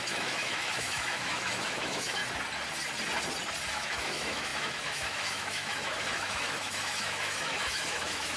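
Tume Maximaster 6001 direct drill working a stony field: a steady dense clatter and rattle of disc coulters, press wheels and harrow tines running over stones, with the tractor's engine running underneath.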